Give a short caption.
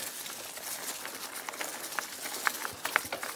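Mountain bike rolling along a dirt singletrack: steady tyre noise over the trail surface.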